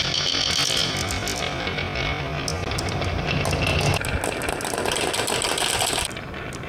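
Marbles rolling and clattering down a homemade marble run, a dense rattle of quick clicks as they strike the track and each other. The rattle thins out and quietens about six seconds in.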